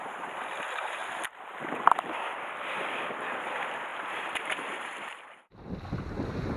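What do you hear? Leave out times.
Small sea waves washing against seaweed-covered rocks.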